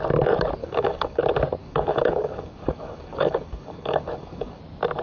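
Irregular rustling and buffeting right at a GoPro's microphone, in uneven bursts with a few sharp knocks: handling and clothing noise, or wind on the mic.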